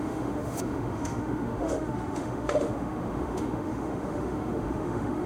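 A handful of light clicks and taps of small metal eyelets and grommets being handled on a granite slab, over a steady background hum.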